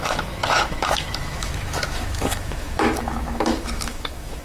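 Plastic water bottle being handled, its thin plastic crinkling and clicking in short bursts, with a sharp knock about three seconds in as it is set down on the wooden table.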